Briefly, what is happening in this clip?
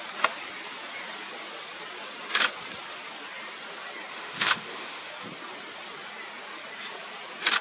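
Elephants feeding on doum palm fruit among dry fallen fronds.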